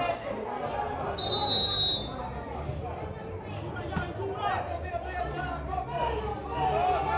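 A referee's whistle blows once, a steady shrill tone lasting under a second, loud over the spectators' chatter. A single sharp knock follows a couple of seconds later.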